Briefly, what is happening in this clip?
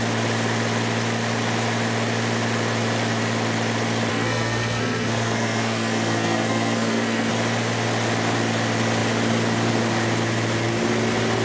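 Single-engine light aircraft's engine and propeller droning steadily, heard from inside the cockpit, over a constant rush of air.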